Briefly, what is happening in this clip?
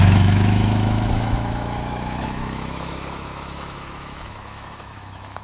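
A motor vehicle passing by.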